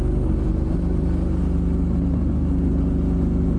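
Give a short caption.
Suzuki V-Strom 650's V-twin engine running under way on the road, its pitch rising and falling several times with throttle and gear changes.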